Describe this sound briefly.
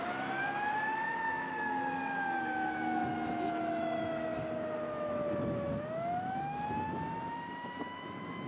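A fire engine's Federal Q mechanical siren winds up, coasts down and is wound up again several times in long rising and falling glides.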